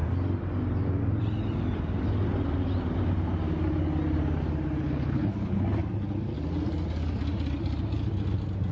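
Steady road traffic rumbling close by, with one vehicle's engine note falling and then rising again about five to six seconds in.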